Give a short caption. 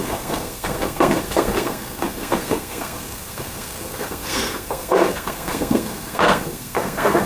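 Irregular taps, knocks and rustles of a stiff sheet of card or plastic being handled by hand, pressed flat on a surface and lifted.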